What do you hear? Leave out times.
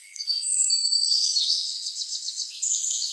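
Forest ambience of several songbirds singing: rapid high trills and chirps come in bursts.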